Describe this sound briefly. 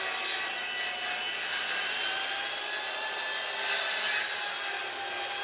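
A cordless drill runs in a few short bursts driving screws.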